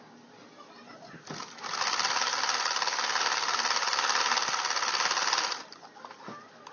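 Sewing machine running steadily for about four seconds in the middle, stitching a seam through quilt-cover cloth. A click comes before it starts, and small clicks of handling follow after it stops.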